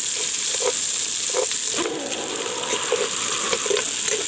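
Onions, garlic and pork sizzling in hot oil as they are sautéed in a metal pot, with a metal slotted spoon stirring and knocking against the pot every second or so.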